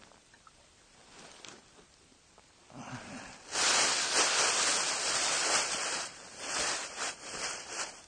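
Loud rustling and crackling close to the microphone, coming in about two and a half seconds in and loudest soon after, then rising and falling.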